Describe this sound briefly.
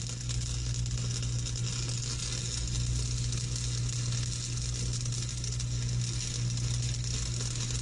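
AC buzz-box stick welder humming steadily.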